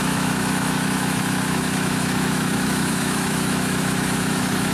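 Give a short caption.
Small engine of a pressure washer running steadily under load while the wand sprays into a flooded, muddy hole.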